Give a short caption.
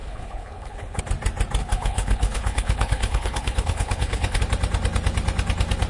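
Tractor engine running with a rapid, even chugging beat.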